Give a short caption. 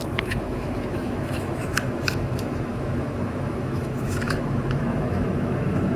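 Scattered small sharp clicks at irregular times over a low steady hum.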